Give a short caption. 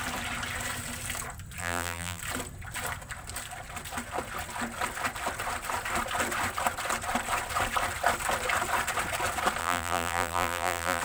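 Coconut sap pouring in a steady stream from a plastic jerrycan into a large wok already full of sap, splashing into the liquid.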